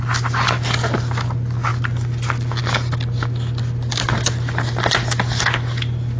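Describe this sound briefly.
Glossy printed paper being handled: booklet pages turned and leaflets shuffled, in irregular rustles and crinkles over a steady low hum.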